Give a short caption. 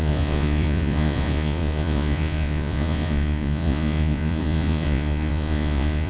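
Cars of a Union Pacific grain train rolling past at close range: a loud, steady rumble with the clickety-clack of steel wheels on the rails.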